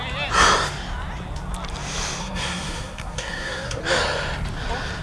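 A rugby league referee breathing heavily into a body-worn microphone: four short breaths, about one every second and a half, over a low rumble of mic noise, with faint voices in the distance.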